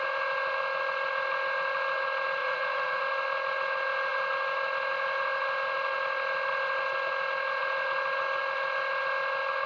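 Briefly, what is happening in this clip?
Underwater scooter (DPV) motor heard underwater, a steady high whine with an even pitch and no change in speed.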